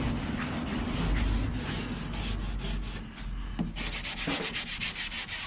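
Cloth rag rubbed back and forth over a plywood dresser top, wiping in teak oil: a dry scratchy rubbing, with quick, even strokes in the second half.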